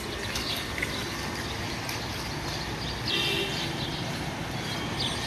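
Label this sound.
vehicle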